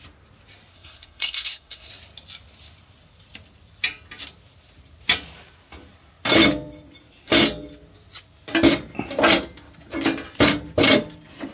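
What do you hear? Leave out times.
Band saw's lower wheel cover door being handled and shut: scattered light metallic clicks.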